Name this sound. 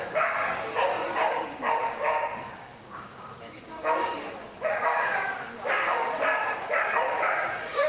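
dog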